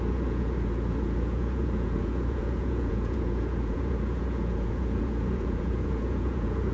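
Steady drone of a workshop machine running, with a low hum beneath it, and a faint tick near the start.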